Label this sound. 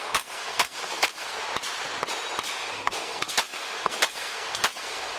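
pistol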